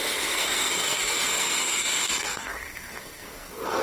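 Vape atomizer firing and drawn on in a long inhale: a faint steady hiss with a thin whistle for about three seconds, cut off with a small click. A breathy exhale follows near the end.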